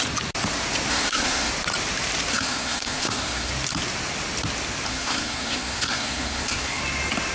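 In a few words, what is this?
hoe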